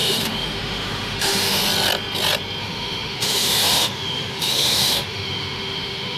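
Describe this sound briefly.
Electric coconut grater's motor running steadily.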